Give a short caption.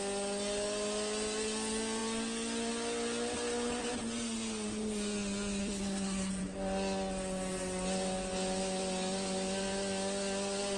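Onboard sound of a sport compact race car's engine at racing speed, heard from inside the car with steady wind and road noise.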